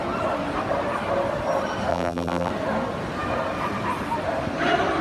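A dog yipping and barking over the steady babble of a crowded hall, with a louder call near the end.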